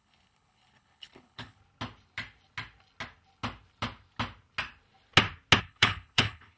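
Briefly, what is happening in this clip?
Hammer blows on a small piece of metal against a stone. Three taps come first.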